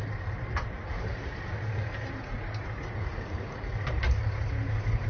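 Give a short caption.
Boat engine running with a steady low rumble.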